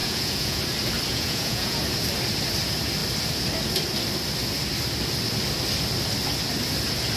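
Steady rushing hiss of gas wok burners and the kitchen's extraction hood running, with beef sizzling in a wok. A metal spatula taps and scrapes the wok a few times.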